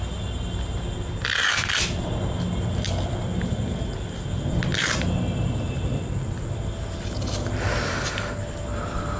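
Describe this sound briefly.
Hook-and-loop (velcro) straps on a leather motorcycle glove's cuff being pulled open, giving short ripping bursts.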